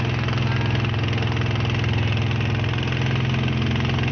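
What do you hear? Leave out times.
A small boat's engine running steadily under way, a loud, even drone with no change in speed.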